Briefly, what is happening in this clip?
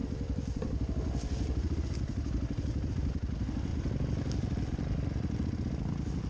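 Off-road dirt bike engine running steadily at low revs.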